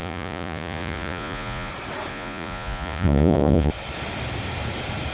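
Steady low background rumble, with a loud burst of rumbling noise on the phone's microphone lasting about half a second, a little past the middle.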